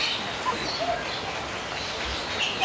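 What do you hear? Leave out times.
Small birds chirping and whistling: short, scattered calls, several of them brief rising or falling whistles, over a steady outdoor background hiss.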